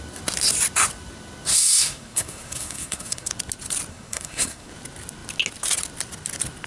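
Origami paper being handled and folded: scattered crinkles, rustles and small clicks of the paper, with one louder rustle about one and a half seconds in.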